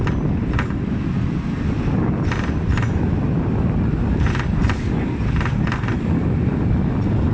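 Hong Kong double-decker tram running along its tracks, heard on board: a loud, steady low rumble of the car and its wheels, with irregular sharp clacks and rattles every second or so.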